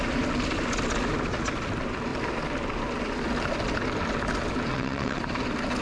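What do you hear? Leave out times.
Wind rushing over a GoPro's microphone and mountain-bike tyres rumbling over a rough, bumpy dirt trail at speed, with faint clicks and rattles from the bike.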